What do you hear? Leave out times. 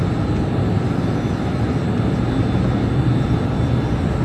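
Steady low rumbling background noise with no distinct events in it.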